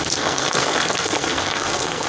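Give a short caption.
Bulgur, potato and meat croquettes deep-frying in hot oil, sizzling and crackling steadily.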